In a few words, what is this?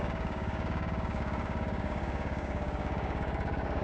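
lawn tractor engine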